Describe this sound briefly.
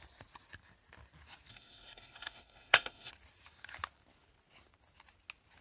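Thin laser-cut plywood kit parts being handled and fitted together: scattered light wooden clicks and taps with soft rubbing and sliding between them.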